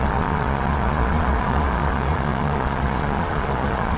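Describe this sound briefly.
City thunderstorm ambience.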